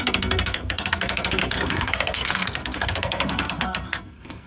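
Hand-cranked souvenir penny-press machine being turned, its gears and ratchet giving a rapid run of clicks as it rolls the penny flat into an elongated souvenir; the clicking stops about three and a half seconds in.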